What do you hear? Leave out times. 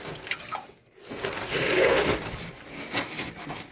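Clothing and gear scraping and rustling against cave rock as a caver crawls and squeezes through a tight passage, in irregular bursts.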